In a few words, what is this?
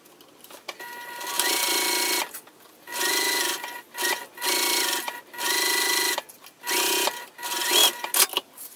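sewing machine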